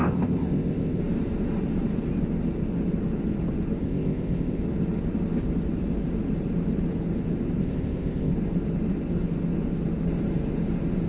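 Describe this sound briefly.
Inside an IVECO Crossway LE bus: the steady drone of its Cursor 9 diesel engine and running noise.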